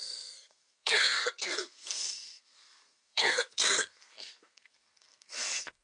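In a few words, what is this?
human voice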